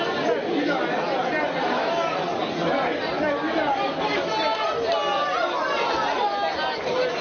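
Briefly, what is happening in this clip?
Crowd of spectators chattering in a large hall, many voices talking over one another, with a few louder calls standing out.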